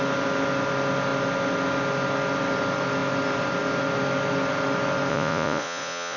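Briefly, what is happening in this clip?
Foam-sheet winding machinery running steadily: a hum with several steady whining tones.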